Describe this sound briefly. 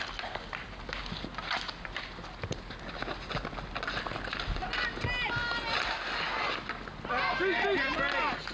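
Voices of street hockey players and onlookers calling and shouting across the rink.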